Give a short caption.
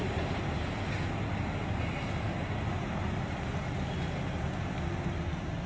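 Heavy mining machinery running steadily: a P&H 4100 XPC electric rope shovel swinging and loading a haul truck, heard as a deep continuous rumble.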